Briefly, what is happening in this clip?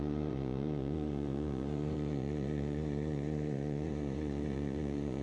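Boat motor running at a steady speed with a steady droning pitch, in a few spliced clips with abrupt cuts between them.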